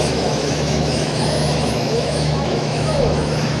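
A pack of 1/10-scale electric touring cars with modified brushless motors racing on carpet. Their high-pitched motor whines rise and fall over and over as they accelerate and pass, over a steady low hum.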